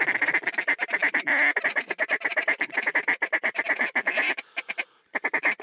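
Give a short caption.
Duck call blown in rapid, continuous mallard quacks and chatter to bring in circling ducks.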